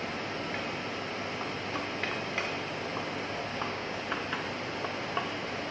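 Light, scattered clicks and taps of a spatula against a frying pan as an omelette is slid out onto a plate, over a steady background hiss.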